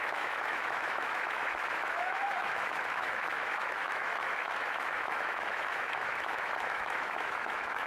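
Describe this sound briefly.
Large audience applauding steadily, with one pair of hands clapping close by in a quick even rhythm over the crowd's applause.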